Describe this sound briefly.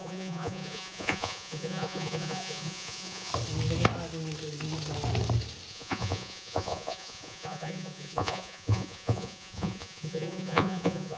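Cubed pork sizzling in oil in a stainless steel frying pan, stirred with a spatula that clacks and scrapes against the pan.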